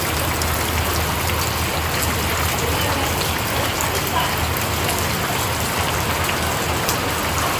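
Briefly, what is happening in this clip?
Steady hiss of rain falling on standing floodwater, with scattered drop ticks.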